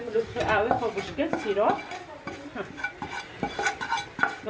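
Wooden spoon scraping and knocking against a non-stick frying pan in a quick run of short strokes, as a fried topping is scraped into a steel pot of molokhia, with some sizzling.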